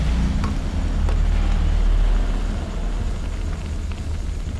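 Egg noodles cooking in a pan over a gas burner: a steady low rumble with a light sizzling hiss, and a utensil knocking against the pan twice within the first second and a half.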